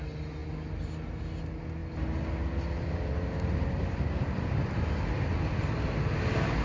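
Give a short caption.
BMW E46 328i's 2.8-litre straight-six heard from inside the cabin while driving, over road noise.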